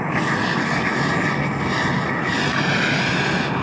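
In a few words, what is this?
gas torch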